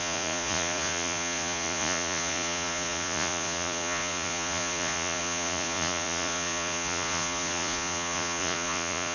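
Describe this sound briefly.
Propane torch flame burning with a steady hiss.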